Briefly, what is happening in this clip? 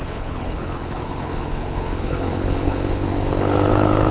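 The engine of the motorcycle being ridden.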